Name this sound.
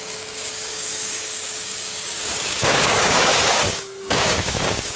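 steam vacuum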